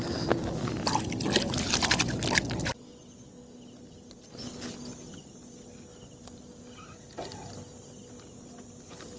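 Close rustling and a rapid run of clicks and knocks for about three seconds, which cut off suddenly to a faint outdoor quiet with a few soft ticks.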